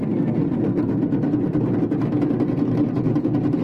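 Loud, steady din of a huge packed crowd, heard close on the microphone.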